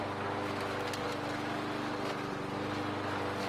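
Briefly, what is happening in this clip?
Gas push lawn mower running steadily.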